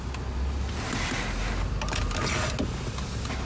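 The BMW 730d's integrated telephone keypad extending from its slot in the centre console, with a faint small-motor whir and a few light clicks.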